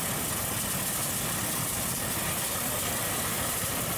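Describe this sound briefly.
Diesel locomotives running, a steady noise with a lot of hiss.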